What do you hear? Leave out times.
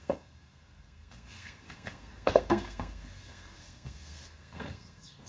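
A sharp knock.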